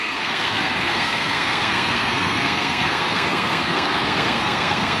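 Steady, loud rushing roar of a river in full flood, with the rumble of a multi-storey concrete hotel collapsing into it, the crash blending into the even noise rather than standing out as separate impacts.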